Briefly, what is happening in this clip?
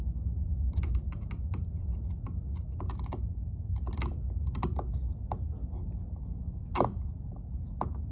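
Phillips screwdriver turned by hand, driving a screw through a plastic ant leg into a plastic hive bottom board socket: irregular small clicks and ticks as the screw threads in and the handle is regripped.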